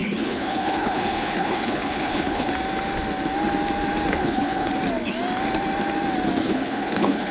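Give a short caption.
Small electric garden tiller running steadily as its tines churn grass, wood chips and soil in a raised bed.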